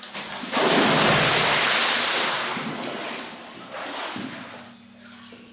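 A person jumping into a small indoor pool: a big splash about half a second in, then water churning and sloshing that dies away over the next couple of seconds.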